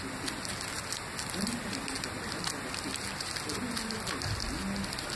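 Guinea pig chewing parsley: a faint, quick, irregular run of small crunches and clicks as it bites and grinds the leaves and stems.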